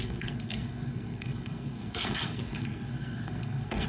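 Metal spoon stirring thick dal in a stainless steel saucepan, with soft scrapes and clinks against the pot and one louder scrape about halfway through.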